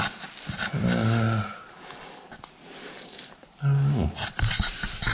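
A man's drawn-out hesitant "uh" and, a few seconds later, a short low vocal sound, with scattered light clicks and scrapes of hands handling parts; in between it is almost quiet for about two seconds.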